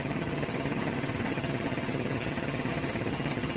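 Thick tomato sauce simmering in a frying pan over a lit gas burner: a steady, fast, even bubbling and sputtering, with the burner's hiss beneath it.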